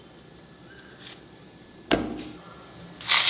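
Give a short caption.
Kitchen handling sounds in a stainless steel mixing bowl.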